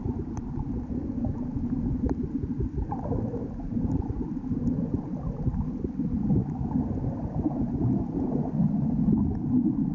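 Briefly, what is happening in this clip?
Muffled underwater rumble and gurgle of water moving around a submerged camera's microphone, steady throughout, with faint scattered clicks.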